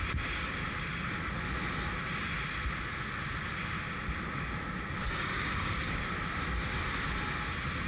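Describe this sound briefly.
Airflow of a paraglider in flight buffeting a GoPro's microphone: a steady wind rumble with a few brief low thumps.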